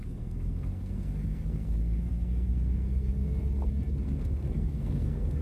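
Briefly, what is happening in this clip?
Car engine and tyre rumble heard from inside a moving vehicle on a road strewn with loose gravel.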